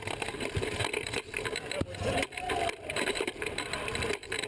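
Sports wheelchair rolling fast across a hardwood court, heard through a camera mounted on its frame: a dense rattling clatter with many knocks. It starts suddenly as the chair sets off.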